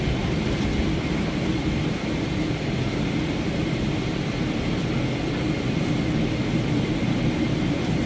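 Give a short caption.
Cabin noise of a Boeing 777-300ER taxiing after landing, heard from a window seat beside its GE90 engine turning at idle: a steady low rumble with a faint steady hum.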